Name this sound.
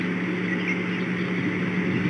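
outdoor ambience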